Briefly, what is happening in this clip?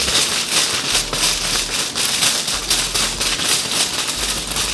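Aluminium foil crinkling and rustling as a tint brush and hands work bleach into a strand of hair laid on the foil: a steady stream of small crackles.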